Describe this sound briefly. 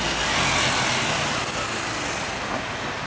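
Sport motorcycles pulling away and riding off, engines running with the revs rising and falling, among them a Honda CBR1000RR Fireblade's inline-four through a Moriwaki aftermarket exhaust. Other road traffic runs underneath.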